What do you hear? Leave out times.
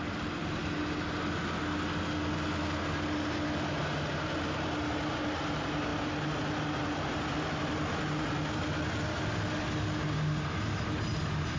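A 2M62UM twin-section diesel locomotive hauling a freight train.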